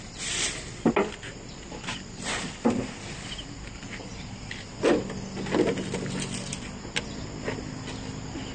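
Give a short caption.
A broom and dustpan scooping dry leaves.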